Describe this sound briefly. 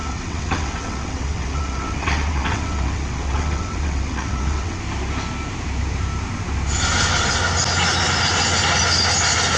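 Heavy diesel engines of an excavator and dump truck running steadily.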